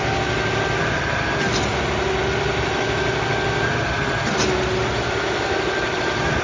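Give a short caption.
Putzmeister truck-mounted concrete boom pump running steadily under load while pumping concrete.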